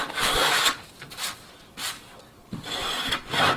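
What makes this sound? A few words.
hand plane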